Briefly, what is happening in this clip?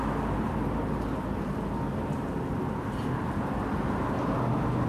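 Inland container barge's engine running as the barge moves slowly forward, with steady outdoor rumble.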